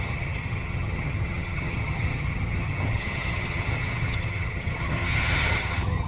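Sportfishing boat running at speed on the open sea: a steady low rumble from the boat with wind noise on the microphone and water rushing past the hull.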